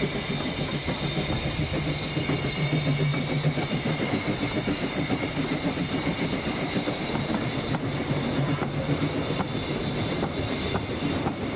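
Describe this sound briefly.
Narrow-gauge steam train running past, its carriages clattering over the rails, with a steady high tone over the noise.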